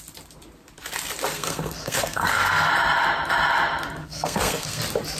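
Plastic bubble wrap crinkling and rustling as a packed cosmetics item is unwrapped, densest through the middle, with one sharp click a little before the end.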